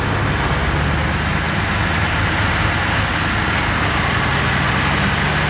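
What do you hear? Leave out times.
A convoy of diesel truck tractor units without trailers drives past one after another, engines running steadily over tyre and road noise.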